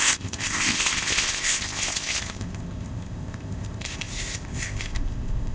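McDonald's hamburger's paper wrapper crinkling as it is handled and opened, loud for about the first two and a half seconds, then dying down to a few faint clicks.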